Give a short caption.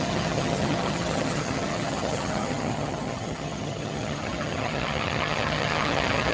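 Sea surf breaking and washing up a pebble beach.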